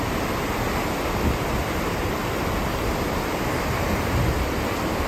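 Steady rushing of water churned up in a ship's wake, mixed with wind.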